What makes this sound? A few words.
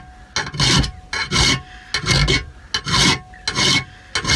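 metal file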